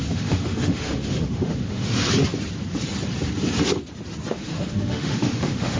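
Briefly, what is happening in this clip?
Neoprene wetsuit rustling and rubbing as it is handled, turned over and smoothed out on a work table, in irregular soft swells of noise.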